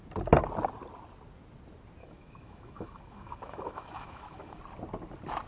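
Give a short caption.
A small bass is landed into a plastic fishing kayak.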